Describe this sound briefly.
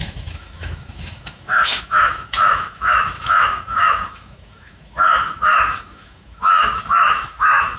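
A crow cawing in quick runs: six caws, a pause, two caws.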